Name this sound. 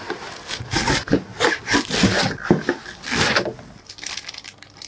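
plastic bag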